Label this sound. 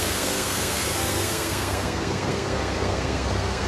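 waterfall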